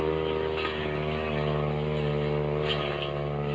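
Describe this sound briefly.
Backpack brush cutter's small engine running continuously, its pitch wavering up and down as the blade cuts through grass mixed with woody stems and vines.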